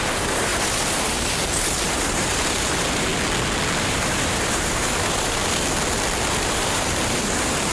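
Loud, steady rush of wind buffeting the microphone from a moving car, with road noise underneath; it starts abruptly at the beginning.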